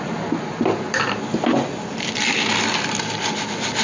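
A few sharp clicks, then melon seeds (char magaj) pattering and rustling as they are poured from a plastic container into a steel bowl.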